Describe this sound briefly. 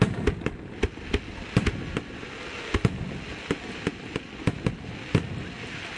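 Fireworks finale barrage.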